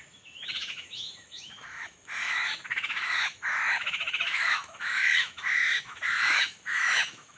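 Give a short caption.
Repeated harsh animal calls in a bamboo forest.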